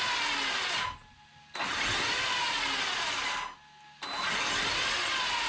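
Traxxas X-Maxx RC monster truck's brushless motor and gear drivetrain whining as the wheels spin in the air under throttle, given in three bursts of about two seconds each, the pitch rising and falling. The freshly repaired cush drive and gears are running smooth.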